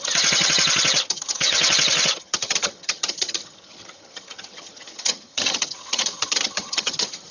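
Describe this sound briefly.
Airsoft rifles firing.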